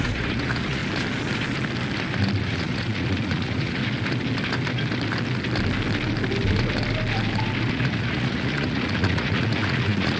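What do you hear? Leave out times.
A burning car's flames crackling steadily: an even rush of fire with many small pops.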